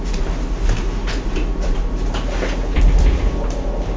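Hot frying pan with leftover oil from grilling mackerel, crackling and spitting in faint, irregular pops over a low steady hum. A slightly louder low thud comes about three seconds in.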